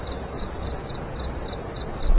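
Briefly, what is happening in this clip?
Crickets chirping as an ambience bed: a steady, rapidly pulsing high trill.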